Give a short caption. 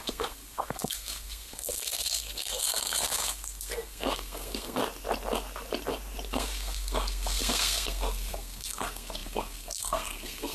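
Close-up eating of cannoli: the crisp fried pastry shells crunch and crackle as they are bitten into, between stretches of chewing.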